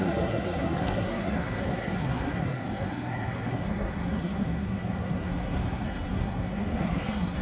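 A Tatra KTNF6 tram (a rebuilt KT4 with a low-floor middle section) runs past on the rails and moves away. Its wheel and running-gear rumble eases off after the first couple of seconds, and a faint steady high tone is heard for a couple of seconds early on.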